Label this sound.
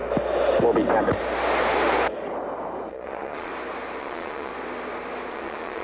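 jet cockpit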